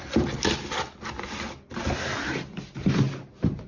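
Hands rubbing and sliding a cardboard mailer box over a wooden tabletop, with several sharp knocks as it is handled.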